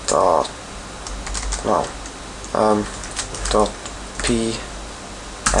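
Computer keyboard typing: scattered single keystrokes and short runs of clicks as code is entered, broken by brief mumbled vocal sounds.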